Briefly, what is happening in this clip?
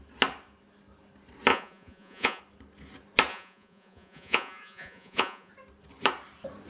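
Chef's knife slicing a peeled carrot into rounds on a plastic cutting board.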